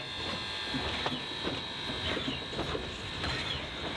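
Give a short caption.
Everett Railroad No. 11, a 2-6-0 steam locomotive, moving on the track. Its wheels make a dense clicking and clanking over the rails.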